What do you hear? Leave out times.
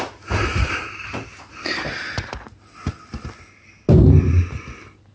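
Footsteps of someone climbing carpeted stairs and walking across bare rooms, with rustling handling noise from a hand-held phone.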